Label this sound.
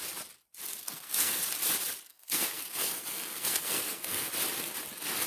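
tissue paper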